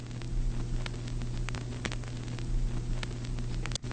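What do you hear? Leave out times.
A steady low electrical-sounding hum under hiss.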